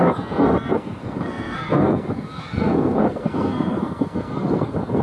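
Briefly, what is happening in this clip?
Young cricketers' voices shouting and calling on the field in several short bursts during the play.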